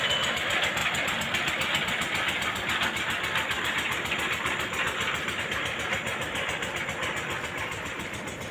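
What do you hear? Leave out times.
A borewell drilling rig's engine running steadily at speed, loud and continuous.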